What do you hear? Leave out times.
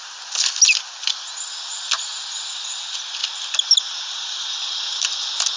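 Great tits and a blue tit at a seed feeder: irregular sharp taps and clicks of beaks pecking at sunflower seeds and of feet landing on the tray and twig perches.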